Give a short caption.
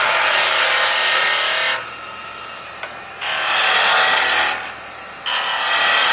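Skew chisel cutting a wooden tool handle spinning on a wood lathe.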